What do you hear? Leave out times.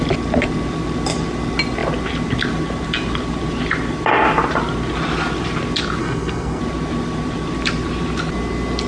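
Close-up eating sounds: chewing of fried rice, light clicks of a metal fork against the bowl, and swallows of juice from a glass.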